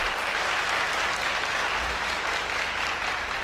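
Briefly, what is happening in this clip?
Audience applauding.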